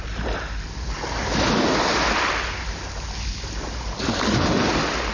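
Small waves breaking and washing up a pebble beach, swelling about one and a half seconds in and again about four and a half seconds in, with wind rumbling on the microphone.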